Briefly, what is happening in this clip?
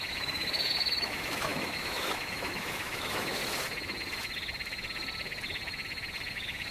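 A steady, high-pitched chorus of calling frogs and insects.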